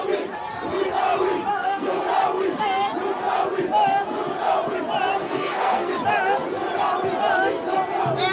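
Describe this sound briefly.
Large crowd of many voices shouting and cheering together, loud and sustained without a pause.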